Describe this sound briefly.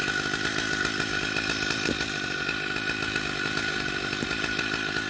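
A large two-stroke Stihl MS 880 chainsaw runs steadily in the cut at the base of an oak trunk, with an even, unbroken engine note.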